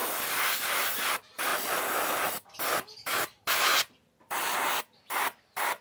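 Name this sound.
airbrush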